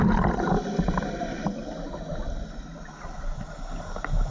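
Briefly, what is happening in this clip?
Scuba diver breathing on an open-circuit regulator underwater.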